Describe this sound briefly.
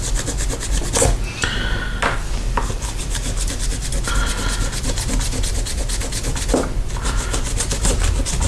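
Paper tissue rubbed rapidly back and forth over a small circuit board, a steady scratchy scrubbing with a few light knocks, cleaning the board's corroded contacts.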